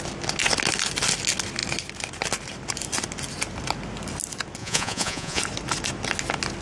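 Sheet of origami paper crinkling and rustling in the hands as a flap is folded to the middle line and creased, in irregular short crackles.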